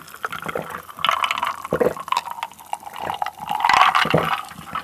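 Cola being drunk from a glass jar, close to the microphone: wet sips and gulps, the loudest near the end.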